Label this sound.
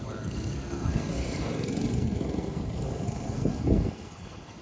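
mini car engine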